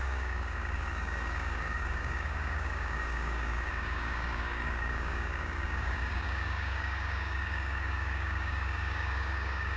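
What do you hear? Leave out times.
Paramotor engine and propeller running steadily in flight, heard close up from the harness.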